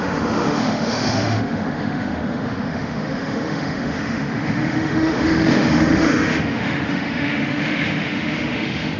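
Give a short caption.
A pack of stock cars racing on a paved oval short track, engines running loud and continuous, swelling and fading as cars pass the grandstand.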